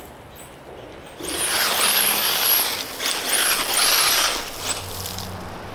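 Brushless electric RC buggy accelerating hard on loose dirt: a high-pitched motor whine that rises and falls in two bursts over the rough hiss of tyres spinning and scattering dirt. A low steady hum comes in about four and a half seconds in.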